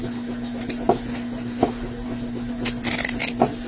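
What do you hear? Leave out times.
Pinking shears snipping through layered fabric: several quiet, sharp snips at uneven intervals, over a faint steady hum.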